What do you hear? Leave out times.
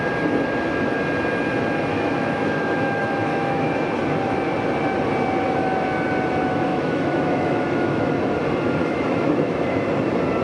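Semboku Rapid Railway 3000 series electric train running at speed, heard from the leading car.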